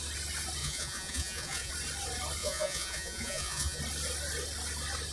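Riverboat under way: a steady low engine drone beneath the even rushing of water churned along the hull and wake.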